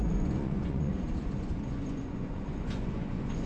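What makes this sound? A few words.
bus engine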